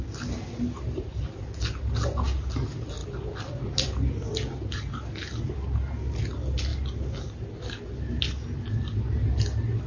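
A person chewing a mouthful of chicken hakka noodles close to the microphone, with many small, irregular wet mouth clicks.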